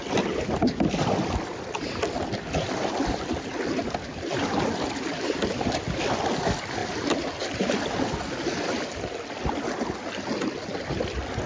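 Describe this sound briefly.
Kayak being paddled: irregular splashes of paddle strokes and water sloshing against the hull, with some wind buffeting the microphone.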